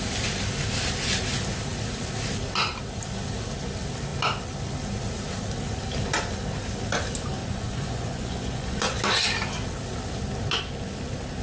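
Chickpea-batter-coated potato balls (vada) deep-frying in oil in a small stainless-steel saucepan, a steady sizzle. A metal spoon and ladle clink against the pan about seven times as the balls are turned.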